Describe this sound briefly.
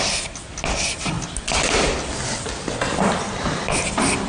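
Chalk writing on a blackboard.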